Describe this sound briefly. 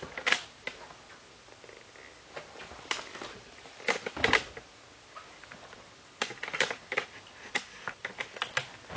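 Irregular light clicks, taps and rustles as a baby monkey scrambles about on a sofa.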